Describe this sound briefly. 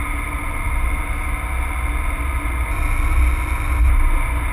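Steady low engine and road rumble heard inside the cabin of a moving Subaru Forester, with a few faint rises and falls in pitch as it drives on.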